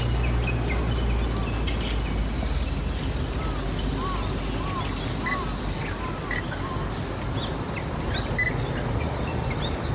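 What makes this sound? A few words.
birds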